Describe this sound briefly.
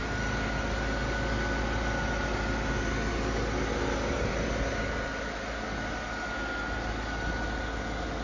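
A 1993 Corvette's V8 on a cold start.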